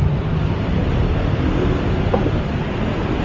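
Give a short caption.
City street traffic.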